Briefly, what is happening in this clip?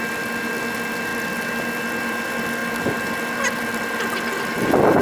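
Rule 500-gallon-per-hour electric bilge pump running steadily with a thin whine as it pumps water out of a kayak cockpit.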